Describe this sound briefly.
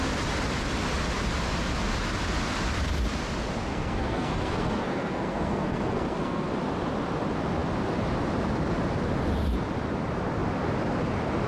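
Steady rush of surf and wind, with three brief low thumps spread through it.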